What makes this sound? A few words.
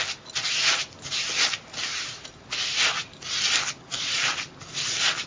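spatula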